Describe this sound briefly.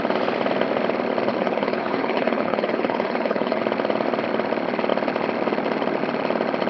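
RC model biplane's motor running steadily at low throttle, heard from on board with its propeller turning, with no revving.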